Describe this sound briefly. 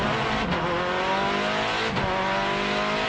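Lancia Delta Integrale EVO Proto's turbocharged 2.0-litre four-cylinder engine heard from inside the cabin, revving up hard under full acceleration.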